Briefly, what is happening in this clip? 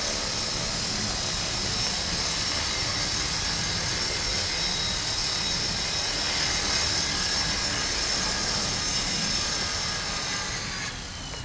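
Electric 450-size RC helicopter (a T-Rex 450 Pro clone) in flight: a steady high-pitched whine from its motor and main rotor.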